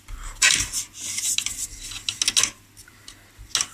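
A few sharp plastic-and-metal clicks and light rattles from handling the loose mains voltage selector of a vintage tube oscilloscope, three of them standing out spaced out over a few seconds.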